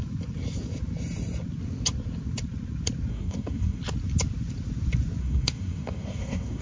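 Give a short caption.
Close-up eating sounds: chewing and lip smacks heard as sharp clicks scattered all through, with two brief slurps of soup, over a steady low rumble.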